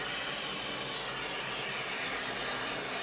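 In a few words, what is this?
butane torch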